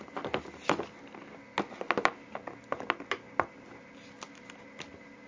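Hammer tapping a punch to drift a Williams fiber-optic front sight into the dovetail of a Ruger 10/22 barrel: about fifteen sharp metal taps at uneven spacing, some in quick clusters.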